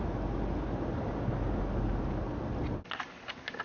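Steady car cabin noise of a car being driven, road and engine, which cuts off suddenly about three seconds in. A few sharp clicks follow near the end.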